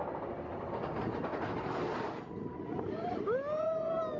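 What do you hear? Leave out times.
Expedition Everest roller coaster train running along its steel track, a steady rumble of wheels on the rails.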